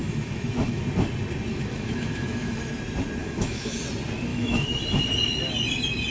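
Indian Railways passenger coaches rolling slowly past on the adjacent track: a steady rumble of wheels on rail with scattered clicks, and a high wheel squeal that sets in from about four and a half seconds in.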